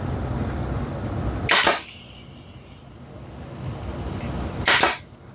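Pneumatic nail gun firing twice into softwood, two sharp shots about three seconds apart.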